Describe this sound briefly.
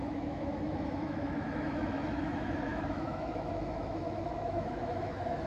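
Interior running noise of a Bombardier Innovia ART 200 light-metro train in motion.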